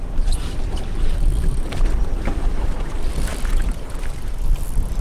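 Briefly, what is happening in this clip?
Wind buffeting the microphone in a steady low rumble over the sound of the boat on open water, with a few faint clicks.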